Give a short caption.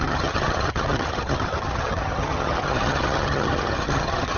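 Motorcycle ride at about 60 km/h: the engine runs steadily under a dense, loud rush of wind and road noise, strongest in the low rumble.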